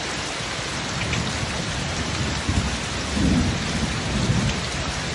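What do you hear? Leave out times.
Steady heavy rain with deep rolling thunder.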